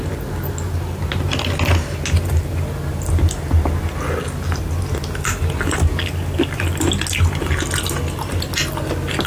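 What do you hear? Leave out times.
Close-up eating sounds of spotted babylon snails (keong macan) in chili sauce: wet sucking and chewing, with the hard shells clicking against one another and the glass plate at irregular moments. A steady low hum sits underneath.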